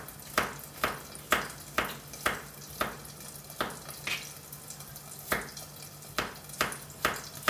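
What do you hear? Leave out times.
Kitchen knife chopping on a plastic cutting board: sharp, irregular taps, often in quick runs of several, with a steady low hum underneath.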